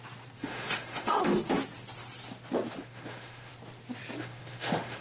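About five separate knocks and thumps of an indoor floor-hockey game: ball, sticks and goalie pads striking, the loudest and longest about a second in.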